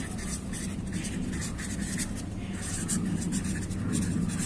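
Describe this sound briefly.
Marker pen writing on paper: faint, irregular strokes as a line of handwriting is written.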